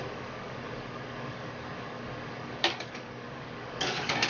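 Steady electrical hum of a running microwave oven. A sharp knock comes about three seconds in, and a short clatter of kitchenware near the end.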